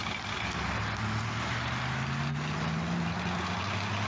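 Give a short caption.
Car engines as cars pull out onto the road: a low engine note climbs in pitch as one car accelerates.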